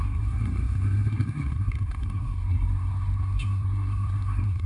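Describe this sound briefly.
Yamaha motorcycle engine running as the bike is ridden along the street, its pitch rising and falling as it speeds up and shifts.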